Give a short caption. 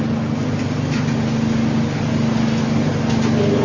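IPSO 25 lb commercial front-loading washing machine on a hot wash, its drum motor humming steadily as the drum turns the load in soapy water.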